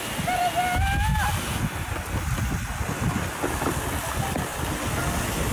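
Several robot vacuums running with a steady whirring hiss, and wind rumbling on the microphone about a second in. A short high-pitched call rises about half a second in, and a single sharp click comes near the end.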